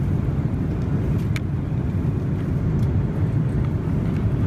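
Steady, loud cabin rumble of an airliner in flight, heaviest in the low end. One light click about one and a half seconds in.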